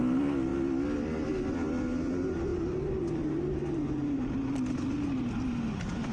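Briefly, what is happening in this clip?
Off-road racing motorcycle engine being ridden hard.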